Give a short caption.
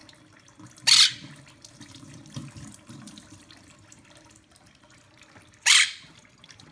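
Kitchen faucet running a thin stream into a plate of water where a Quaker parrot is bathing.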